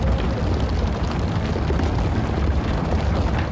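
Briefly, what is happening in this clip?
Steady hiss and splash of a pole-and-line tuna boat's water sprays hitting the sea at the stern, over a low rumble, with scattered knocks and slaps as skipjack tuna are flipped aboard onto the deck.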